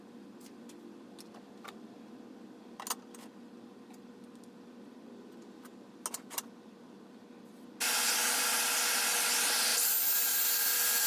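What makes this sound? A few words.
joiner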